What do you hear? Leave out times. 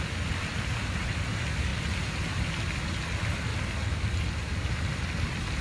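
Water fountain splashing: a steady, even patter of falling water with a low rumble underneath.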